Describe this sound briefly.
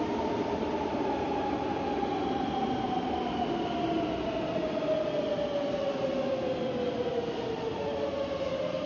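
Madrid Metro train pulling into the station from the tunnel, with a continuous rumble.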